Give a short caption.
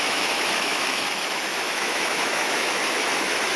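Water of a fish ladder rushing and splashing down its pools, a steady loud rush.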